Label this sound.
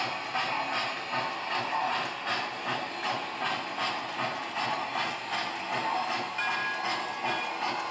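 model train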